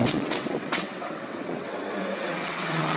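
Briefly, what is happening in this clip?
Rally cars at full throttle. A Mitsubishi Lancer Evolution rally car's turbocharged four-cylinder accelerates past with its engine note climbing.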